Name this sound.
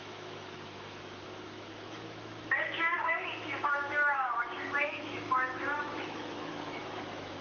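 car engine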